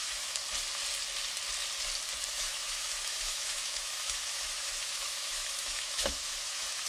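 Diced chouriço sautéing in its own released fat in a stone-coated pot, a steady frying sizzle, while it is stirred with a spatula. A single sharp tap about six seconds in.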